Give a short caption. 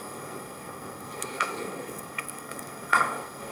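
Mostly quiet kitchen.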